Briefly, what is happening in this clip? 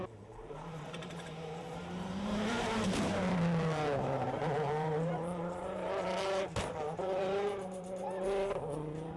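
Suzuki SX4 WRC rally car's turbocharged four-cylinder engine accelerating hard through the gears, its pitch climbing and falling back at each upshift, with a couple of sharp cracks.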